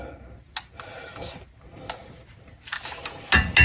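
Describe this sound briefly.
Hand tools and metal parts being worked on a car's front brake caliper: scattered clicks, taps and scrapes.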